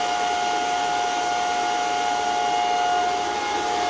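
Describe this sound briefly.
Cooling fans of a Bitmain Antminer L3+ crypto miner running at full speed, the loudest it gets: a loud, steady whir with several whining tones.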